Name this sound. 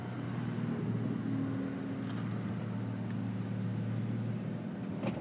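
vehicle engine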